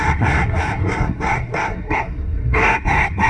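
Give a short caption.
Goose calling.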